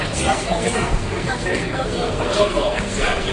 cafe ambience on a sunday morning in autumn.